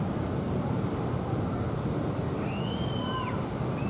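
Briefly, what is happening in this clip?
Steady harbourside wind and water noise on an outdoor microphone.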